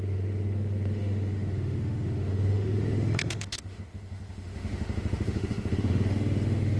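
A small engine running steadily with a low, pulsing hum, fading briefly about three and a half seconds in, with a few quick clicks just before the fade.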